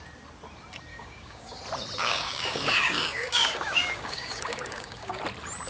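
Water splashing as a dolphin rises upright in the pool, starting about two seconds in, with short dolphin whistles among the splashes and a sharp rising whistle near the end.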